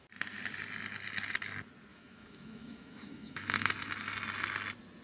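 Stick-welding arc from a Varstroj Varex 180 welder crackling on the steel gate frame in two short bursts of about a second and a half each, with a low hum under each burst.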